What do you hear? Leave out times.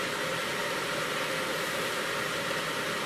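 Steady whirring fan noise with a faint steady hum from a ceramic heater running on high, drawing about 1200 watts through a 12-volt power inverter under load.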